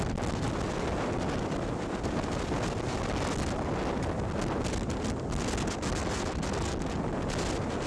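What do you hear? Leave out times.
Wind buffeting the microphone of a camera on a moving motorcycle, with the bike's engine running underneath in a steady rush of noise.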